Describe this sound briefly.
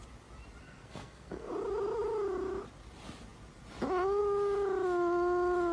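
A white cat yowling through clenched teeth as it holds an elastic band in its mouth against a tugging finger.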